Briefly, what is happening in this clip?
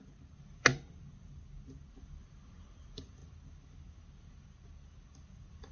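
A dozen or so faint, irregular clicks of a lock pick and tension wrench in a pin-tumbler lock cylinder, the pick tip poking blindly at the pins while searching for them.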